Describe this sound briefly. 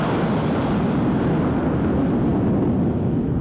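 Learjet 45's twin Honeywell TFE731 turbofans.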